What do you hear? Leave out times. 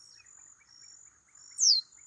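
Insects chirping in a steady high pulse that alternates between two pitches, with faint bird chirps under it.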